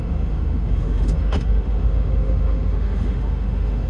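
Steady low rumble of a car's engine and road noise heard from inside the cabin while driving in traffic, with a single sharp click about one and a half seconds in.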